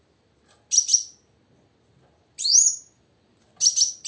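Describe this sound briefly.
Female kolibri wulung sunbird singing.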